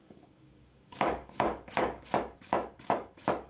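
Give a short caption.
Restored steel cleaver chopping a cucumber into slices, each stroke a sharp knock as the blade goes through and hits the surface beneath.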